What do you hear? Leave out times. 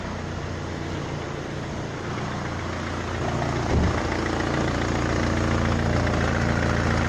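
Renault 1.9 dCi F9Q750 four-cylinder turbodiesel catching just after a start and idling.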